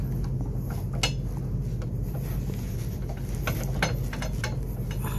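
Scattered metallic clicks and clinks from hands working brake pads and parts in a motorcycle's front disc brake caliper. The sharpest click comes about a second in, over a low steady hum.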